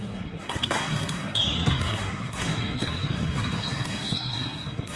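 Badminton rally on a wooden gym floor: a few sharp racket-on-shuttlecock hits in the first second or so, then sneakers squeaking on the floor, over steady thudding footsteps and the low rumble of a large hall.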